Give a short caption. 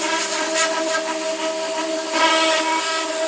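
Pressure washer jet hissing as it blasts softened paint off the bare steel of a chemically stripped car body, over a steady whine from the machine. The spray surges briefly a few times.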